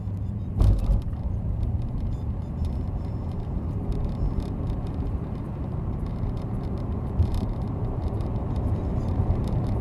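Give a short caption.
Car engine and road noise heard from inside the cabin as the car accelerates from walking pace to about 33 mph.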